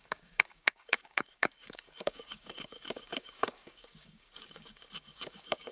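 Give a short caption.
Hatchet blade cutting and shaving a thick wooden branch on a chopping block to carve a wooden mallet.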